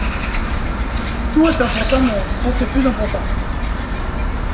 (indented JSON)
{
  "date": "2011-02-03 11:01:00",
  "description": "Brussels, Parc Tenbosch, football training.\nIxelles, Parc Tenbosch, entrainement de foot.",
  "latitude": "50.82",
  "longitude": "4.36",
  "timezone": "Europe/Brussels"
}